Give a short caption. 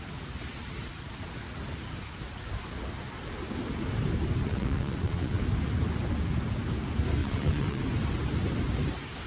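Waterfall rushing through the rock inside a mountain.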